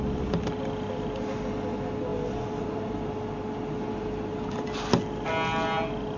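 Steady hum inside an electric express train car standing at a platform, with one steady mid-pitched tone. About five seconds in comes a single knock, then a short buzzing tone of about half a second.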